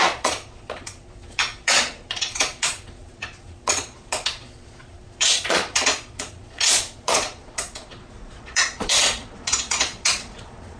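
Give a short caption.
Hand wrench clicking and clinking on the bolts and nuts of a steel ATV foot peg extender as they are tightened.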